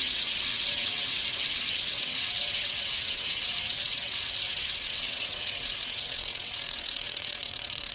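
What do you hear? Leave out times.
BSD Revolution freecoaster BMX rear hub freewheeling as the wheel spins, a fast clicking buzz whose pitch slowly falls and fades as the wheel spins down.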